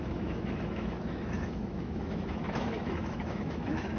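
Steady low rumble with a light rattle, and faint voices near the end.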